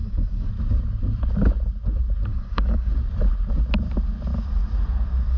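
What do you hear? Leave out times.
Wind buffeting a rig-mounted action camera's microphone as a windsurf board planes fast over chop, a heavy low rumble broken by many sharp slaps and splashes of water against the board.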